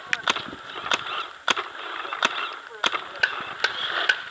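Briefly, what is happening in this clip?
Paintball markers firing many sharp shots, singly and in quick strings, some loud and close and others fainter, with distant shouting behind them.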